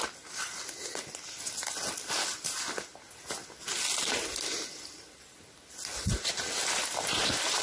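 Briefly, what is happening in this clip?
Footsteps through forest undergrowth: irregular crunching of twigs and swishing of ferns and brush underfoot.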